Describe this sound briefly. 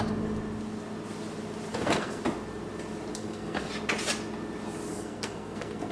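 A metal baking pan is set onto a refrigerator shelf and the refrigerator door is shut.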